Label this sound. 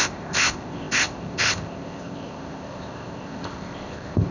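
spray can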